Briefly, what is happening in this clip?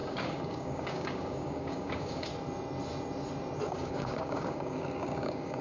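Inside a standing electric train: the steady hum of its onboard equipment.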